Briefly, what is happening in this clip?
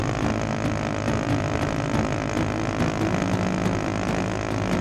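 Single-cylinder ATV engine running steadily at speed, heard from on board the quad.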